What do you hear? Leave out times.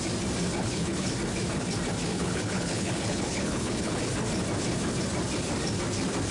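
Footplate noise of GWR Modified Hall steam locomotive 6990 on the move: a steady, loud rumble and hiss in the cab, with faint evenly spaced ticks.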